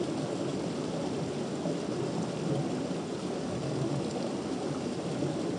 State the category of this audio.
Soundscapes > Nature